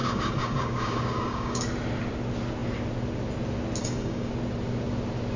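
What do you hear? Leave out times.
A few sharp computer mouse clicks over a steady low electrical hum.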